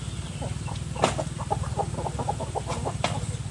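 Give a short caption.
Chickens clucking as they forage.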